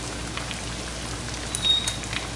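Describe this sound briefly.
Egg-battered chiles rellenos frying in shallow oil in a pan: a steady sizzle with scattered pops and crackles.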